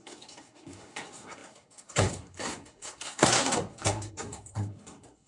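Irregular knocking, clattering and scraping, with two louder noisy bursts about one and a half and three seconds in, and a few brief voice sounds.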